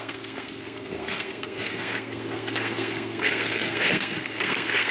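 Dry leaves and crusted snow crunching and rustling as a redbone coonhound tugs at a dead raccoon on the forest floor and a hunter handles it, louder near the end. A low steady hum runs underneath.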